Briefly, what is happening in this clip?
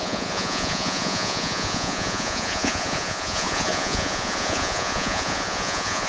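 Motorboat engine running with a steady low hum over the wash of river water.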